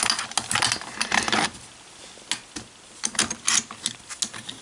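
Small metal clicks and clatter as a euro lock cylinder is handled and fitted into the jaws of a metal lock vise: a quick run of clicks in the first two seconds, then scattered single ticks.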